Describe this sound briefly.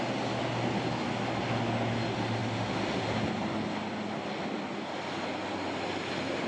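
McDonnell Douglas MD-82 airliner's rear-mounted Pratt & Whitney JT8D turbofans running as the jet comes in, touches down and rolls out along the runway.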